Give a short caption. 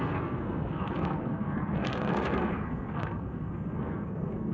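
Jet aircraft engine noise.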